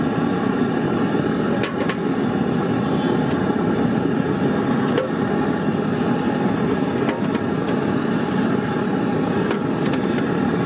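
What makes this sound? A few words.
street traffic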